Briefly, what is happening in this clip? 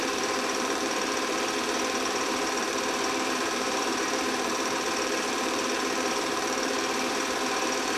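8 mm film projector running, its motor and film-advance mechanism clattering steadily at an even pace.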